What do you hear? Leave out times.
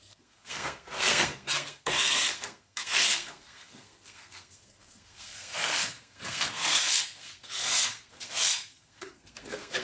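A hand blade scraping dried glue off a glued-up panel of wood strips in irregular rasping strokes.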